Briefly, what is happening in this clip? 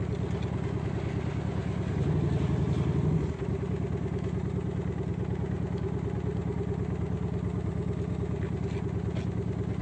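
A vehicle engine running while on the move.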